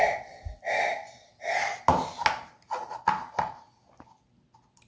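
A person breathing out audibly in three breathy puffs about a second apart, followed by a run of light clicks and knocks.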